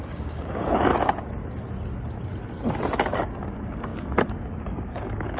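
Plastic bags and snack wrappers rustling and crinkling in a few short bursts as rubbish is gathered up, with one sharp click near the middle.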